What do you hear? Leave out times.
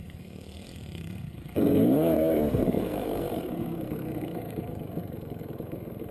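Kawasaki dirt bike engine idling low.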